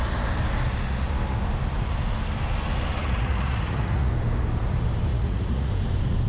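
Steady noise of a car driving along a road: a low rumble of tyres and engine with a fainter rush of wind over it.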